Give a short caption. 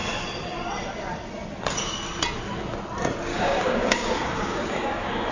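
Badminton rackets striking shuttlecocks in a multi-shuttle drill.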